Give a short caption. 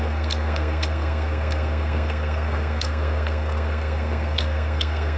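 Scattered small clicks of someone eating rice and pork by hand and chewing, over a steady low hum.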